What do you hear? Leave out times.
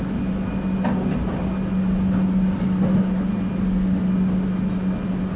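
Inside a moving electric commuter train.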